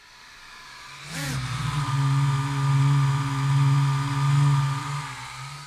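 Small quadcopter drone's propellers whirring: a quick rising sweep about a second in, then a steady buzzing hum that fades out near the end.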